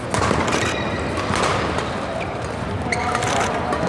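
Badminton rally: racket strings striking a shuttlecock with sharp cracks, a strong hit about a third of a second in and another about one and a half seconds in, with fainter ticks later, over the low steady noise of an arena hall.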